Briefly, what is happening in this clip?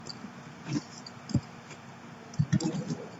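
Computer keyboard keystrokes: faint, scattered, irregular clicks.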